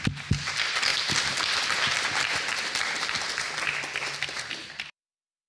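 Audience applauding, a dense patter of many hands clapping that cuts off abruptly about four and a half seconds in.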